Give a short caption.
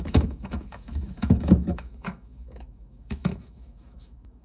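The doors of a four-door refrigerator are pulled open and swung shut, with a string of knocks and clunks.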